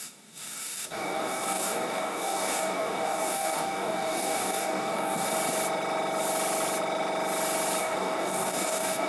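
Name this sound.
airbrush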